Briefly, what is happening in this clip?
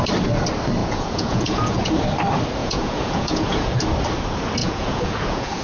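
Computer keyboard being typed on: irregular, light key clicks.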